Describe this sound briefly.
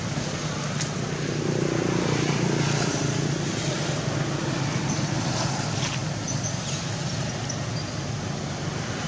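Steady outdoor background noise, strongest low down with a wash of hiss above, swelling and easing slowly.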